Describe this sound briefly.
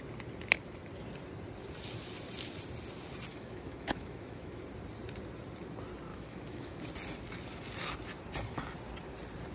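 Dried bonito flakes sprinkled by hand onto a bowl of rice and grilled pork.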